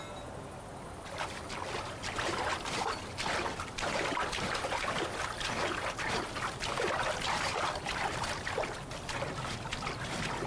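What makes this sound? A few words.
water splashing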